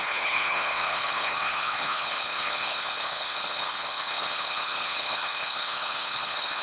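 Zhenjing C2 bagless cyclone vacuum cleaner running with its air-driven turbo brush head, a steady high, many-toned whine from the motor and the airflow-spun roller. Near the end the whine starts to drop in pitch as it winds down.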